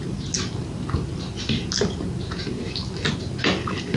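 Close-up eating sounds: a person chewing a mouthful of rice and egg curry, with scattered wet mouth clicks, one sharper click near the end.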